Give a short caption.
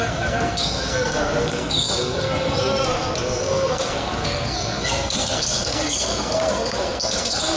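Basketball dribbled on a hardwood gym floor, repeated sharp bounces echoing in a large hall, over the talk and shouts of players and spectators, with a couple of brief high squeaks that sound like sneakers on the court.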